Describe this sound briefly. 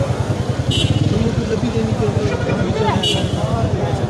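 Busy street traffic: a vehicle engine running low and steady under crowd voices.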